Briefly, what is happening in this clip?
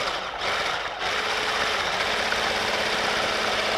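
Immersion blender with a whisk attachment running steadily as it whips heavy cream in a plastic bowl toward soft peaks.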